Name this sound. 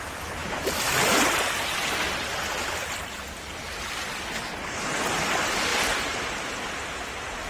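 ocean waves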